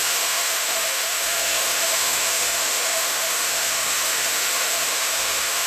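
Soaked rice tipped into hot ghee in a kadai, sizzling loudly and steadily as the wet grains hit the fat.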